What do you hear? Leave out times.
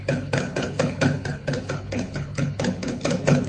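Wire whisk beating eggs into melted margarine and brown sugar in a bowl: rapid, even clicks of the whisk wires against the bowl.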